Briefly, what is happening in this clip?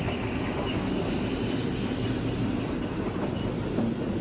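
Narrow-gauge park railway train running steadily, heard from inside an open-sided passenger carriage: continuous rumble of wheels on the rails and the moving car.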